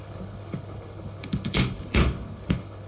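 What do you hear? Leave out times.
A kitchen knife cutting broccoli florets off the stalk: scattered crisp cuts and snaps.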